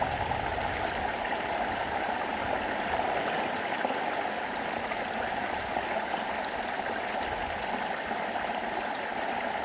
Sound effects > Natural elements and explosions
Small waterfall in a stream trickling over rocks and sticks. Captured with a Rode NTG-3.